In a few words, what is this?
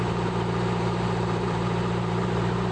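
mechanical hum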